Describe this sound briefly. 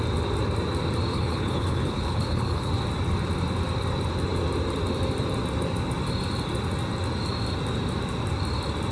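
Grasshoppers stridulating: a steady high buzz with a rapid, even ticking over it, above a constant low rumble.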